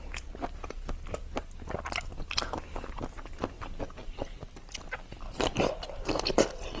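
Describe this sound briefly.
A person eating whole shell-on shrimp in chili sauce, close to the microphone: repeated bites, the shells crunching, and wet chewing in a steady run of short crackles.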